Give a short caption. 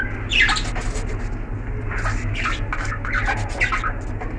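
Budgerigars giving short, scratchy chirps and squawks on and off, in quick runs, over a steady low hum.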